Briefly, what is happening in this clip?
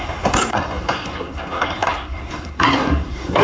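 Hands working loose metal parts and fittings down inside a lawn tractor's battery compartment: about a dozen irregular clicks, clinks and light knocks.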